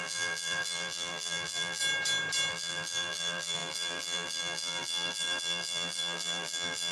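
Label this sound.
crossing bell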